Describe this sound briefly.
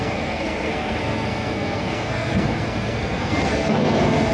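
Hydraulic horizontal baling press running with a steady hum, with a few short knocks from the machinery.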